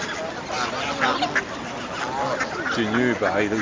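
Canada geese calling and honking in short, rising and falling cries, several birds at once.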